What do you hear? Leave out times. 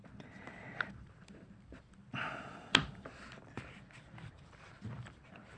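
Handling sounds of a Makita HR2400 rotary hammer's SDS chuck being reassembled by hand: its rubber dust cover is worked back onto the chuck, giving irregular clicks and taps with a few short bursts of rubbing and scraping.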